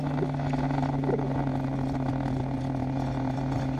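Small quadcopter's brushless motors running with the propellers spinning while the drone lies crashed in grass: a steady mechanical hum that cuts off suddenly near the end.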